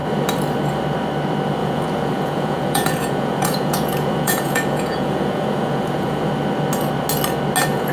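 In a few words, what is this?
spoon and bowl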